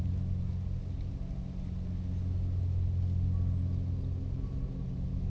Tempelhofer Feld, Berlin, Deutschland - helicopter, drone, light wind
early autumn Sunday moning, hoping for gentle sounds of wind at my favourite place. But a marathon is going on nearby, helicopters flying around. However, when they move away, it creates heavy resonant pattern at low frequencies. Wind, leaves, crows, churchbells. Recording amplified.
(SD702, MKH8020)